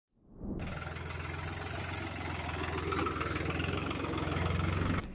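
Tractor diesel engine running steadily under load while pulling a disc plough through the soil. It starts suddenly just after the beginning and drops abruptly to a much quieter level near the end.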